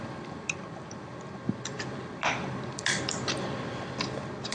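Scattered light plastic clicks and taps as a Samsung Galaxy S4's casing is handled and pressed back together after a charging-port repair. The sharpest click comes about two and a half seconds in, with a quick run of clicks just after.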